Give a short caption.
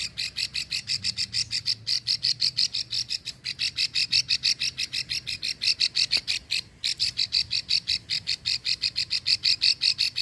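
Female plain prinia (prenjak sawah) giving its long 'ngekrek' call: a fast, even run of sharp clicks, kept up without a break, the chatter keepers play to draw a male to sing.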